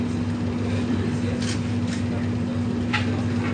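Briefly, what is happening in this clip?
Steady low mechanical hum, with a few scattered clicks and knocks.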